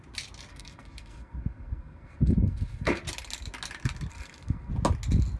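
Aerosol spray-paint can being shaken, its mixing ball rattling inside in irregular metallic clacks, with intermittent low rumbling on the microphone.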